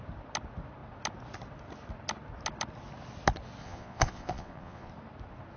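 Scattered clicks of typing on a computer keyboard: about a dozen short, sharp key taps at an uneven pace, the loudest near the middle.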